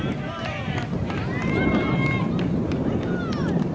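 Overlapping shouts and calls from many voices at a youth baseball game, too jumbled to make out as words, with one long, high, held call about one and a half seconds in.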